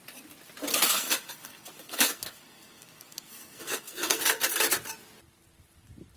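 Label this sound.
zipper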